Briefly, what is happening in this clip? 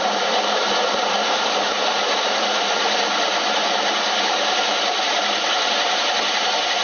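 Homemade ball-bearing motor: an old washing-machine rotor spinning in its two ball bearings, driven by AC passed through the bearings, with the bearings' steel dust caps removed.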